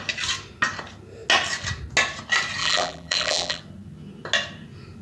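Blue plastic spatula scraping ground rice batter out of a mixer jar into a stainless steel bowl: an irregular run of about a dozen sharp knocks and scrapes on metal.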